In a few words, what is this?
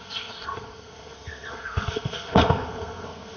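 foam sabre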